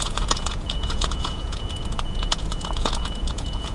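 Wrapper of a Topps Heritage baseball card pack crinkling as hands tear and peel it open, a quick irregular run of small sharp crackles.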